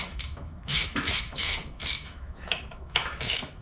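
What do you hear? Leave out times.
Bolts being threaded in by hand on the recoil pull-start housing of a Vittorazi Moster 185 paramotor engine.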